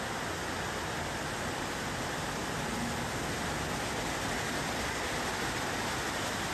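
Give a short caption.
Very heavy rain pouring down, a loud steady hiss that slowly grows louder.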